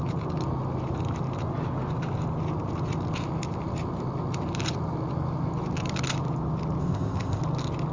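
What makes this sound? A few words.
cat eating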